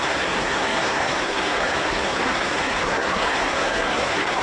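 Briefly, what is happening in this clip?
Small rocky woodland stream running over stones.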